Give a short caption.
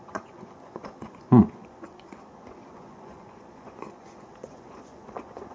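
A person chewing a mouthful of canned mackerel: quiet, scattered mouth clicks.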